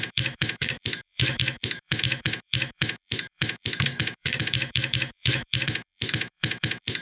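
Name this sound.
keyboard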